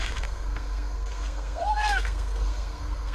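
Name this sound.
animal call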